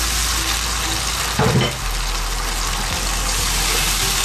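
A cup of water poured into a nonstick pan of hot oil and fried onions with whole spices, sizzling and hissing steadily while a wooden spatula stirs it through.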